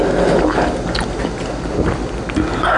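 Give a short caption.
Noodles being slurped from a bowl of spicy soup.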